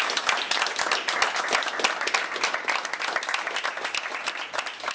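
Small audience applauding, many hands clapping densely, the clapping gradually thinning out and fading near the end.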